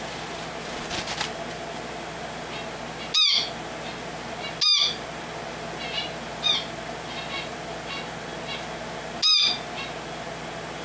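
Finch calling: short, pitched calls, three of them loud (about 3.3, 5 and 9.3 seconds in), with several fainter calls between them, over a steady faint hum.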